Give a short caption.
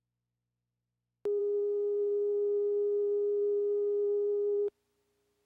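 Steady broadcast test tone sounding over the WBZ-TV colour-bar test pattern.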